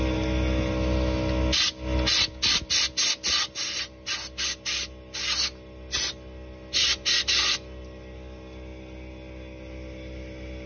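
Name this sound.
air compressor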